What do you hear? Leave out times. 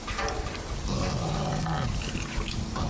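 Chimpanzees vocalizing.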